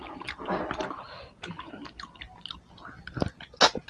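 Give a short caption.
Chewing and wet mouth sounds of a person eating rice and fish curry by hand: a steady scatter of small smacks and clicks.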